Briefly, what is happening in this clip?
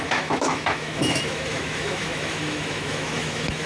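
Kitchen clatter: metal utensils and pots knocking and clinking in a quick run of about a dozen sharp strikes.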